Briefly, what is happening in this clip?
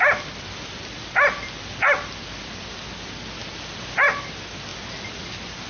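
A hunting dog barking at a wild boar it is holding at bay: seven short barks, mostly in quick pairs.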